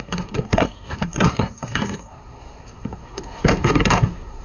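Sharp clicks and knocks of hard plastic as the Ford Fiesta Mk6's air filter box is handled and worked free of its rubber-grommet mounts: a quick run of them in the first two seconds, then another cluster near the end.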